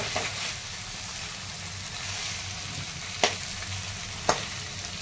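Stuffed small brinjals sizzling steadily in oil and masala in a metal kadhai, with a metal spatula clinking against the pan four times as it stirs them: twice right at the start, once about three and a half seconds in, and once about four and a half seconds in.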